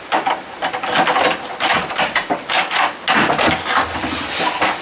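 A door's lock and knob rattling and clicking as the door is unlocked and opened, in a run of irregular sharp clicks with the loudest a little over three seconds in.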